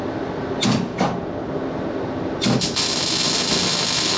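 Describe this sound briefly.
Arc welder tack-welding a steel sprayer frame: a brief burst.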